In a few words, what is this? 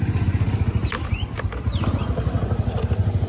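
rooster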